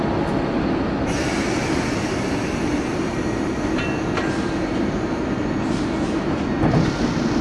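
Class 362 electric locomotive standing at the head of its train, running with a steady hum and whir from its equipment.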